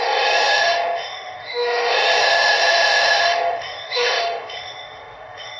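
Model locomotive sound-decoder horn in an Athearn Genesis P42, set to a modern Nathan P5A five-chime horn, sounding two long blasts and one short one through the model's small speaker.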